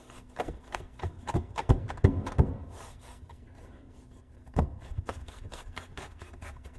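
Hands pressing and pushing a carpet-style bed mat down onto hook-and-loop strips on a pickup bed floor, so the hook-and-loop catches and the mat seats. Irregular dull knocks and rubbing, heaviest about one and a half to two and a half seconds in, with one sharp knock about halfway through.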